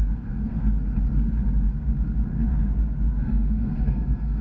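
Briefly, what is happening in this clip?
Low rumble of wind and road vibration on a bicycle-mounted camera's microphone as the bike rides through city traffic.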